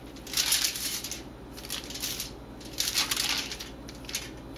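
Aluminum foil crinkling in a few short rustling bursts as hands press and shape a soft slab of chocolate spread on it.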